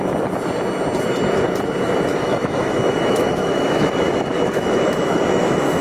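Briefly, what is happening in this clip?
New York City subway train running steadily through a tunnel, heard from inside the car: a loud, even rumble and rush of wheels on rail, with a few scattered sharp clicks and a thin steady high whine.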